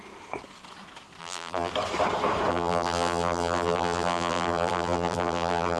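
Audience applauding: the clapping starts about two seconds in and swells into loud, steady applause.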